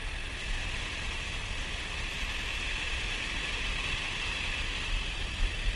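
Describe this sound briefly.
Seaside ambience dominated by wind buffeting the microphone as a low fluttering rumble, over a steady high hiss.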